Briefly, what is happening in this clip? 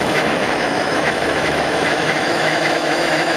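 Drone's electric motors and propellers, picked up by its onboard camera, making a steady, loud buzzing whine with small shifts in pitch as the throttle changes.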